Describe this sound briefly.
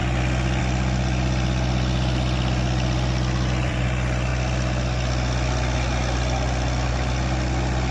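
Kubota MU4501's four-cylinder diesel engine running steadily under load, driving a tractor-mounted rotary tiller through the soil.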